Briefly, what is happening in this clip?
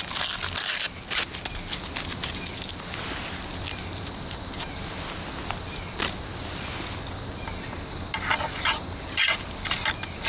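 Ramrod being worked down the barrel of a 20-gauge single-shot converted to a muzzleloader, seating the load.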